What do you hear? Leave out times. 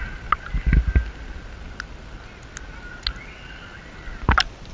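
Underwater sound picked up by a diving camera: a handful of sharp knocks and thumps from the spearfisherman's gear.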